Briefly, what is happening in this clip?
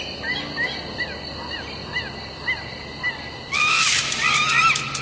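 Nature ambience: a steady high insect drone with repeated short chirping bird calls.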